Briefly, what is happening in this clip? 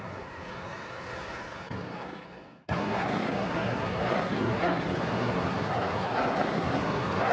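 A truck engine pulling away and fading.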